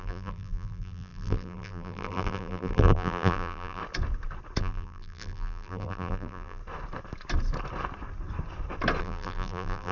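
Wind buffeting the microphone over splashing water, with scattered knocks throughout.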